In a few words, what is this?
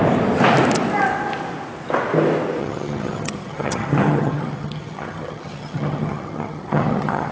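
thuds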